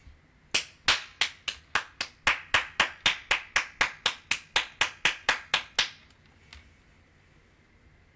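One person clapping her hands close to the microphone: a steady run of about twenty sharp claps, roughly four a second, lasting about five seconds.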